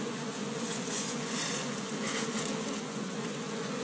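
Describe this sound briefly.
Honey bees buzzing in flight at a hive entrance: a steady drone of many foragers coming and going, with single bees swelling louder as they pass close by a few times.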